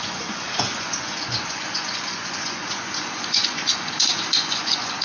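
Steady sizzle of salmon frying in butter in a pan. From about three and a half seconds in, a small knife makes a quick run of short, sharp scrapes as it shaves skin off a red potato.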